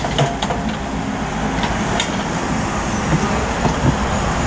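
Komatsu PC78US mini excavator's diesel engine running steadily as it digs, with a few sharp clicks and knocks of the bucket against rubble and stones, the sharpest about two seconds in.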